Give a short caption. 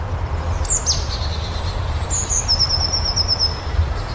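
Songbird calls: about a dozen sharp high notes, some in quick pairs, each dropping in pitch and running into a short rapid trill, over a steady low background hum.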